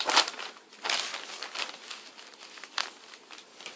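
Wrapping paper rustling and crinkling under the hands as it is pressed and folded around a flat gift, with a few short louder crinkles near the start, about a second in and about three seconds in.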